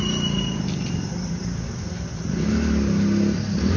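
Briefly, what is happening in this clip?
A motor vehicle's engine running.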